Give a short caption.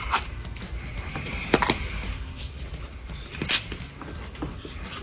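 Light plastic clicks and taps from handling a hollow plastic toy-ball capsule.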